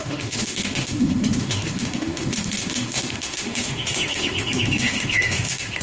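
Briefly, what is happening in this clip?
Small wood campfire crackling, with frequent sharp pops and snaps over a low rustle of flames.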